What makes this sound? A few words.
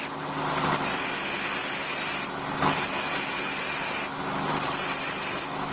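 angle grinder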